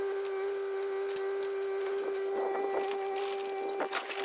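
Kubota KX057 mini excavator running with a steady whine from its engine and hydraulics; over the last couple of seconds its bucket bites into the wrecked fiberglass boat, with a burst of crunching and splintering.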